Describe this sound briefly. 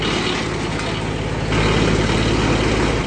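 Tractor engine running steadily, driving a PTO-driven wood chipper through its power take-off, with branches chipped at times.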